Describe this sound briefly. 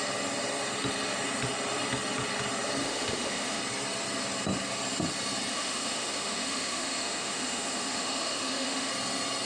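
1979 Kenwood Chef A901E stand mixer switched on at its lowest speed, its motor running with a steady whirr as the folding tool turns through thick cake batter.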